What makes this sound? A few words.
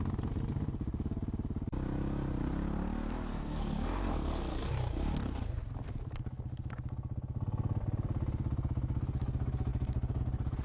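dirt bike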